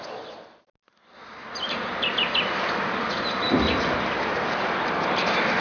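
Small songbirds chirping outdoors: scattered short, high chirps over a steady background hiss. The sound fades out to silence about a second in and fades back up. There is a soft low thump near the middle.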